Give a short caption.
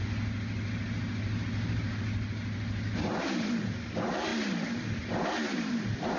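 Aprilia RSV4's V4 engine idling.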